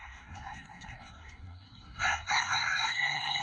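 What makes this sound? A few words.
rooster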